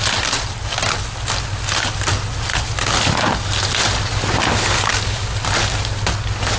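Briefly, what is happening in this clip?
Fresh tea shoots being snapped off the bushes by hand, with the leaves rustling: many short, crisp snaps at irregular intervals.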